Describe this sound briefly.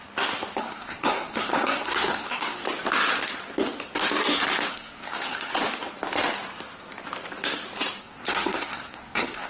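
Shards of a plastic model kit toy car cracking, crunching and clattering under the lug soles of stomping Timberland work boots.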